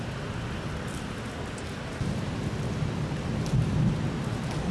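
Steady rain falling, with thunder rumbling low underneath; the rumble swells about two seconds in and is loudest near four seconds.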